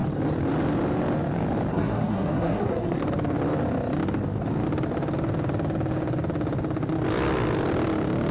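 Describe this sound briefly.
Trail motorcycle engine running loud and close, its revs rising and falling as the bike is ridden.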